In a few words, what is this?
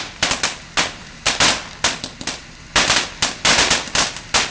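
firework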